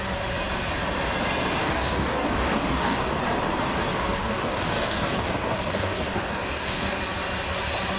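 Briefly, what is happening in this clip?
Freight cars of a CSX manifest train rolling past at close range: a steady rumble and clatter of steel wheels on the rails, with high-pitched wheel squeal coming and going.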